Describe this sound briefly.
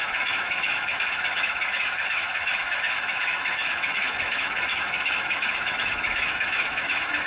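DCC sound of a model Class 25 diesel locomotive idling steadily at a standstill, a continuous engine sound with a fast, even rattle.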